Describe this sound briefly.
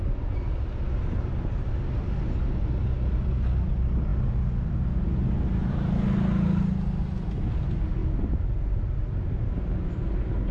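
City road traffic heard from a moving bicycle: a steady low rumble of engines and tyres, with several motor vehicles passing close and swelling louder now and then.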